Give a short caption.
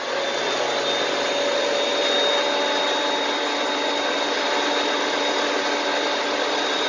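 Woodworking planer running and cutting a board, throwing chips. Its motor whine is steady.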